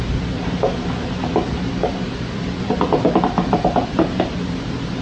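Light clicks and knocks of hard hairbrushes being handled, scattered singly and then in a quick cluster in the middle, over a low steady hum.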